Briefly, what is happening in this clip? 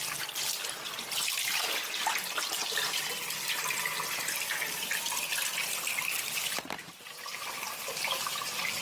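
Kitchen mixer tap running hard into a sink, the water splashing onto a cloth held under the stream.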